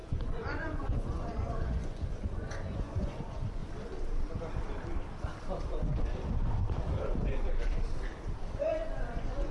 4t Platform of Baltijaam
leaving of the train
Tallinn, Estonia, 20 April 2011, 13:11